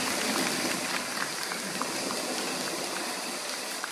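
Theatre audience applauding: a dense, rain-like patter of clapping that slowly fades, with louder individual claps picking up near the end.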